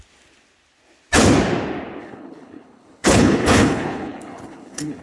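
Three rifle shots from an AR-15 and a Kel-Tec SU16: one about a second in, then two more half a second apart near the middle. Each is a sharp crack followed by a long echo that dies away over a second or more.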